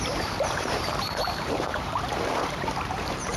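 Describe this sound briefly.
Shallow river babbling and gurgling over stones, with birds chirping.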